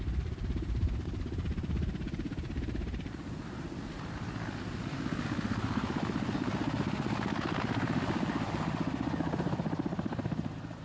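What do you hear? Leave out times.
Military helicopter flying low past, its rotor blades beating rapidly.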